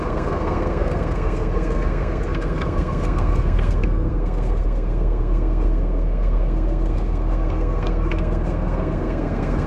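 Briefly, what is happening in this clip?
Steady mechanical hum with several steady low tones.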